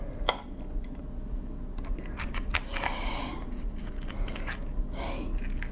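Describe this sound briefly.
Fingers prying apart a soy-marinated crab's shell: scattered sharp clicks and cracks of shell, with short scraping sounds between them and some chewing.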